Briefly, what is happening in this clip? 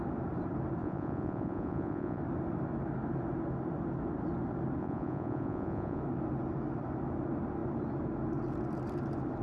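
Steady cabin noise of a Boeing 737-900ER in descent: airflow rush and the hum of its CFM56 turbofan engines.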